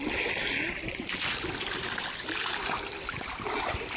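Light, intermittent splashing of shallow lake water as a child moves about in it, with faint voices.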